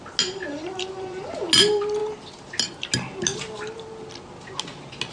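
Metal spoon clinking and scraping against a ceramic bowl while scooping fruit salad: about six sharp clinks, the loudest a little under two seconds in.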